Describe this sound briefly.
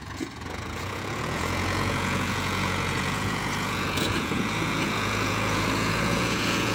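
Sonalika DI 750 tractor's diesel engine labouring steadily as it hauls a heavily loaded soil trolley uphill.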